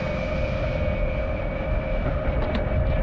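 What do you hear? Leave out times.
Electric skateboard motors whining at a steady pitch while cruising, over a low rumble of wheels rolling on concrete.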